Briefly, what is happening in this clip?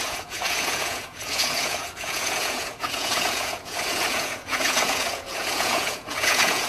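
A rough stone rubbed back and forth over a lacquerware object's dried coat of lacquer and bone-ash plaster, polishing it smooth.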